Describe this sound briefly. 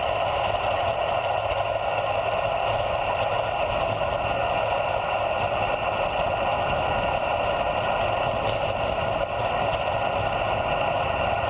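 Steady rush of wind and tyre noise from a road bicycle descending fast, heard on a camera mounted on the bike.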